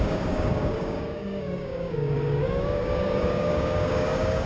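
FPV racing quadcopter's brushless motors and propellers whining with a rush of air. The pitch sinks to its lowest a little past halfway, climbs again with the throttle, and jumps up just before the end.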